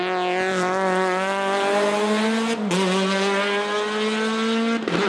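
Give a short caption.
Škoda Fabia hill-climb race car accelerating hard away up the hill. The engine note climbs in pitch through each gear.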